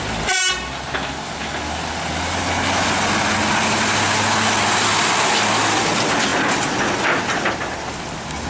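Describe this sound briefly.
Hino 500 FM320TI truck's six-cylinder diesel engine running as the tractor unit and its low-bed trailer carrying a mini excavator drive past.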